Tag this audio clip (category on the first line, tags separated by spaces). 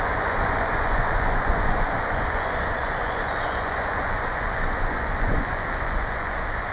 Soundscapes > Nature
soundscape nature field-recording phenological-recording